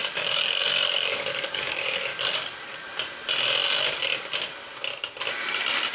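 Electric hand mixer running with its whisk beaters in ricotta cream in a plastic bowl: a steady motor hum, with the noise of the beaters against the bowl swelling and dipping as they are moved around.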